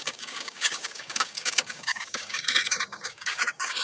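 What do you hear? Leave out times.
Packed mud being scraped out from around a Chevy pickup's flywheel and torque converter: irregular scratching and scraping with scattered clicks.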